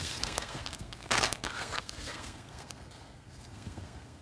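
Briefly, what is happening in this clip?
Paper and a canvas tote bag rustling as handwritten notes are pulled out and leafed through.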